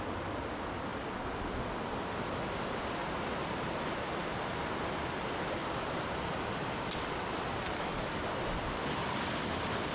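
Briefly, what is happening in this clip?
Fast mountain river rushing steadily over rocks and riffles.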